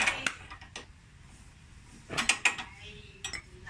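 Scissor jack being cranked by hand with its metal crank rod: metallic clinks and scraping of the rod working the jack's screw. The noise comes in two bouts, one at the start and one about two and a half seconds in.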